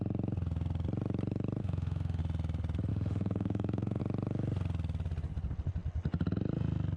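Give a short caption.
Royal Enfield Classic 500 single-cylinder engine exhausting through an aftermarket Dolphin silencer while riding, a deep bass thumping note with a few brief dips.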